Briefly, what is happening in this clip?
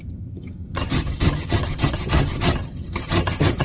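Carrot and apple grated by hand on a stainless steel box grater.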